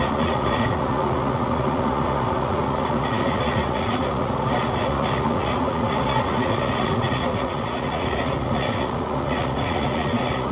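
Metal lathe running steadily in back gear, its gear train humming and clattering while a parting tool cuts off a small turned part held in a collet.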